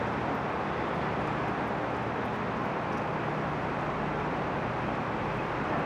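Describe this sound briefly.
Fire Boat 7's engines running steadily as the fireboat manoeuvres off the pier: a constant, even rush with a faint low hum underneath.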